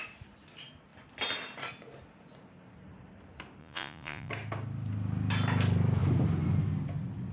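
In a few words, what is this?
hammer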